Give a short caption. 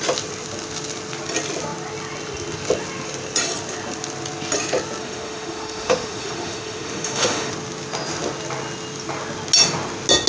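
A spatula stirring and scraping poha (flattened rice) in a frying pan on the stove.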